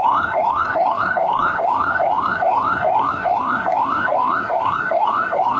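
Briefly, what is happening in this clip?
Emergency vehicle siren in a fast yelp.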